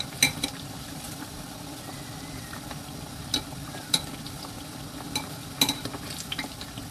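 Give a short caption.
Battered sweet potato slices deep-frying in hot oil, a steady sizzle and bubble.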